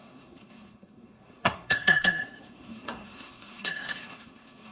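A metal utensil clinking against a stainless-steel pot while stirring pickling vegetables: a quick cluster of sharp, ringing clinks about two seconds in, then two more near four seconds. A faint steady hum runs underneath.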